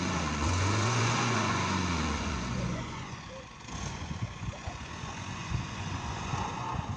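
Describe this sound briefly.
Off-road jeep's engine revving up and down again and again while the vehicle sits stuck in a river, belching exhaust smoke.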